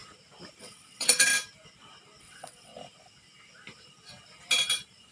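A serving spoon clinking and scraping against plates and a bowl as rice is dished out: two short bursts, one about a second in and one near the end, with a few faint clicks between.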